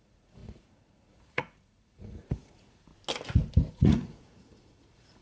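Handling noise from a polished alloy engine cover being held and moved by hand: a sharp click, a couple of soft knocks, then a cluster of louder knocks about three to four seconds in.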